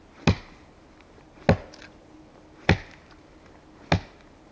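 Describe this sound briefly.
Custom Viewerwoods axe chopping into a log.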